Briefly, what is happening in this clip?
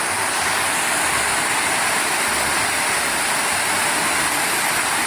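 Waterfall falling onto a shallow rock pool: a steady, unbroken rush of splashing water.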